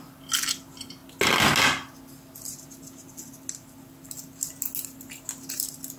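A walnut shell cracking in a hand-squeezed aluminium walnut cracker, a loud crunch in two quick parts about a second in, after a few light clicks of the tool being handled. Then faint crackles and clicks as the broken shell pieces are picked off the kernel by hand.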